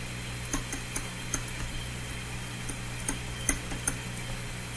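Stylus tapping on a tablet screen while handwriting: faint, irregular clicks, several a second in clusters, over a steady low electrical hum.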